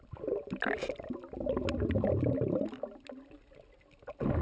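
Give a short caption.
Water sloshing and splashing around a small boat.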